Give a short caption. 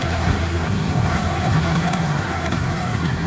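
Green-eyed flower bee (Anthophora bimaculata) buzzing in flight, a steady hum that wavers up and down in pitch.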